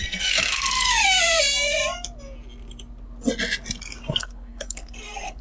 MyFreeSqueakyDoor NathanTarantla
My recording of a creaky door in my house before I put some oil on the hinge I've used in my audiobooks and productions. Enjoy!
squeaking, door, creak, squeaky, squeak, creaking, hinge, creaky, hinges, wood